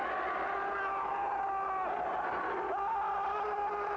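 Wrestling arena crowd noise with long, steady held tones over it that change pitch every second or so, and a low hum underneath from the VHS recording.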